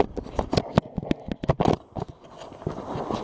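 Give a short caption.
Camera handling noise: jacket fabric rubbing and knocking against a GoPro's microphone.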